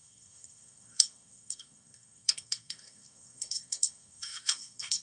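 Cumin seeds and bay leaves frying in hot oil in a kadhai: irregular small crackles and pops as the cumin browns.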